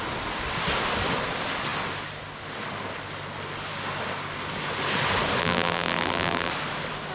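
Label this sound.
ocean waves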